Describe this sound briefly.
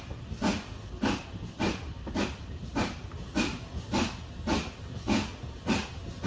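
Steam locomotive working hard.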